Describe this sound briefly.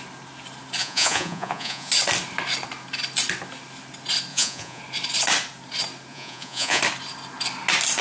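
Kitchen food preparation.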